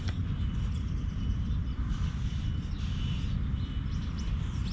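Wind buffeting the action camera's microphone, a steady low rumble, with a faint thin high tone now and then.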